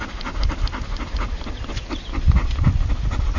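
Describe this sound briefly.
A Deutsch Drahthaar (German wirehaired pointer) panting close by, mouth open and tongue out.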